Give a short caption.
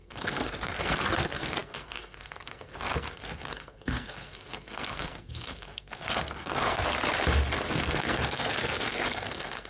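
Crinkly craft-kit packaging rustling and crinkling as it is handled, coming and going with a few short pauses.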